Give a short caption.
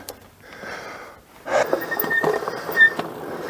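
A Wired Freedom electric bike ridden along a rough dirt single-track trail.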